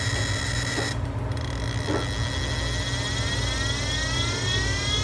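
Hard drive spindle motor spinning up with a makeshift mower blade on its hub: a faint whine of several tones that climb steadily in pitch from about one and a half seconds in, just after a click.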